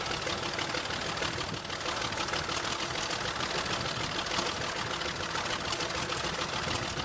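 The bulldozer's 750-cubic-inch engine running steadily with a dense, rapid clatter, dipping briefly about one and a half seconds in.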